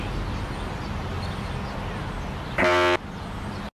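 A low rumbling drone, with one short, loud horn-like honk almost three seconds in. The sound then cuts off abruptly just before the end.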